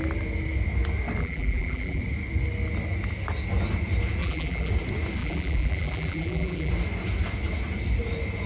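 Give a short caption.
Night insects, crickets, chirring steadily on a high tone throughout.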